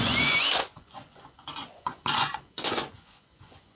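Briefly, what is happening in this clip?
Cordless drill running steadily with a 7/32 inch bit, boring out a pilot hole through a metal ruler into the wood beneath.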